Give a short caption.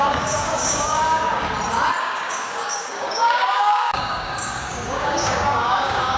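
Indoor basketball game: a ball bouncing on a hardwood court and players' voices, echoing in a large sports hall.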